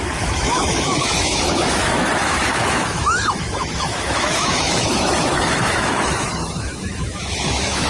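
Small waves breaking and washing up on a sandy shore, the surf swelling and fading about three times. Wind noise on the microphone runs underneath.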